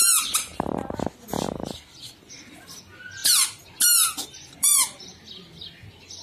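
A toddler's squeaky shoes squeaking as he climbs concrete steps: four sharp squeaks that drop in pitch, one near the start and three close together midway, with a couple of soft scuffs about a second in.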